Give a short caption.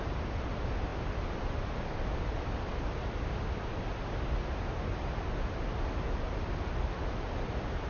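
Waterfall rushing steadily, an even, unbroken noise of falling water, heaviest in the deep low end.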